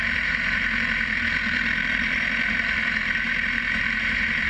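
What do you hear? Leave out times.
Sport motorcycle engine running at low revs as the bike rolls slowly.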